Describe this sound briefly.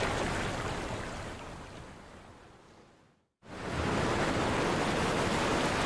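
Ocean surf, a steady rush of noise that slowly swells and eases.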